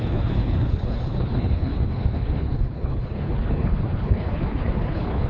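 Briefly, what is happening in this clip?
Wind rushing over the camera on a moving Triumph Street Triple motorcycle, with the bike's inline three-cylinder engine running steadily underneath.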